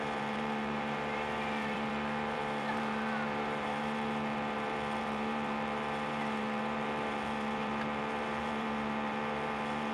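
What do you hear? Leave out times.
Airbus A319's jet engines heard from inside the passenger cabin during the climb after takeoff. The engines give a steady, unchanging drone of several held tones over a low rumble, and a low hum is the strongest of them.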